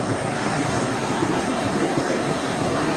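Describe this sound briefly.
Steady rush of water from a waterfall pouring over rocks.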